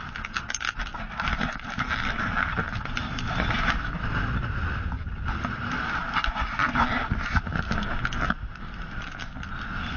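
Gusty wind from a dry microburst buffeting the microphone: a loud, continuous rumble full of crackles and pops, with a steady rushing hiss over it.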